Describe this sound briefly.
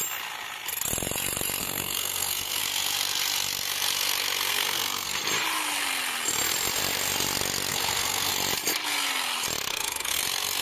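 Corded electric chipping hammer with a chisel bit hammering into concrete, breaking it away around upright rebar.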